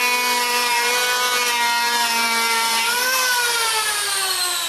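Virutex CE89C chamfering planer's electric motor running with a steady whine as it cuts a chamfer along a board edge. About three seconds in the pitch rises briefly as the cutter leaves the wood, then falls steadily as the motor winds down.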